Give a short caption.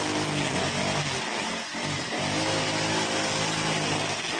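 Brush cutter powered by a Honda GX35 four-stroke engine, running at high revs while cutting grass, its pitch rising and falling as the head sweeps through the growth, with a few brief dips in speed.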